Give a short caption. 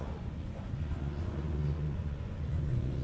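Low, steady background rumble.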